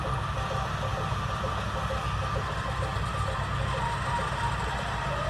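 Tractor engine running steadily under load while driving a straw reaper that chops wheat straw and blows it into a trailer. A constant low drone with a faint, slightly wavering whine above it.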